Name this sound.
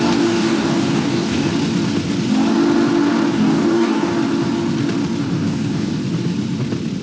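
steam whistle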